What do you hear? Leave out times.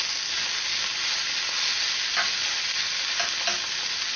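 Sausage and apple stuffing sizzling steadily in a cast iron skillet, stirred with a spoon that scrapes and clicks against the pan a few times.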